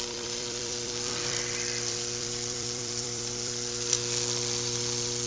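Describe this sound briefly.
Microwave oven transformer humming steadily while its high-voltage arc sizzles and crackles, burning branching Lichtenberg 'trees' into a wooden board.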